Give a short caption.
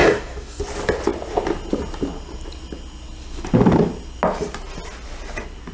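Plastic soap mould being handled and turned upside down onto a tray.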